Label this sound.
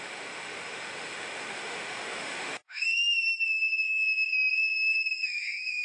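static noise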